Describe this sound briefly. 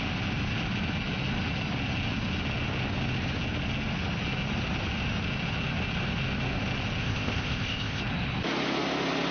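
Woodland Mills HM130MAX portable bandsaw sawmill running steadily, its gas engine driving the band blade through a log.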